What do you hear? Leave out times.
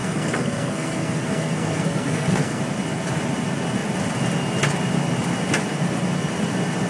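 Steady engine hum and rushing noise heard inside an airliner cockpit on a rain-soaked runway, with windscreen wipers sweeping through heavy rain.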